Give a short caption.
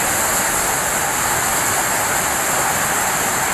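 Muddy flash-flood water rushing down a swollen river, steady and unbroken.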